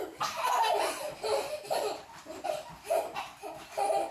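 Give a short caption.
Two young girls laughing in short, regularly repeated bursts while bouncing on a small trampoline.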